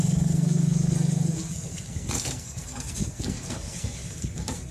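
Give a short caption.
A motor vehicle's engine running over a low rumble.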